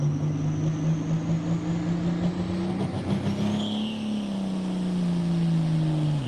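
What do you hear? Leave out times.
Super Pro Farm class pulling tractor's diesel engine under full load.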